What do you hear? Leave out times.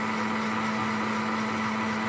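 Electric kitchen blender running at steady high speed, blending milk, pineapple and pineapple juice into a smooth liquid. The motor hums at one constant pitch throughout.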